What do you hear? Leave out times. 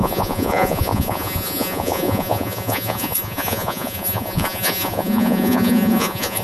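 A metal ladle stirring a big steel pot of boiling soup: liquid sloshing and bubbling.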